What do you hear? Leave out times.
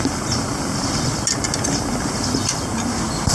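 Metal clinks and scrapes from a stainless-steel canteen cup and its alcohol stove stand as soup is cooked in it.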